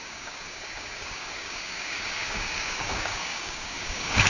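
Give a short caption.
Whitewater rapids rushing steadily and loudly around a kayak in high spring flow, heard close up with water splashing on the camera.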